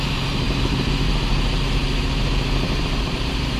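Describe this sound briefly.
Cabin noise of a light helicopter in cruise flight: a steady engine and rotor drone with a constant low hum and a hiss above it.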